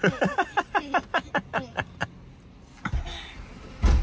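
A person laughing, a run of about a dozen short rhythmic 'ha' pulses lasting about two seconds, followed by two dull thumps about a second apart, the second the louder.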